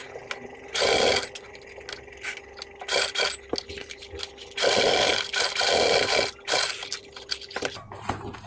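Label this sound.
sewing machine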